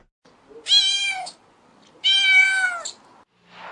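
Domestic cat meowing twice: two drawn-out calls about a second apart, each falling in pitch at the end.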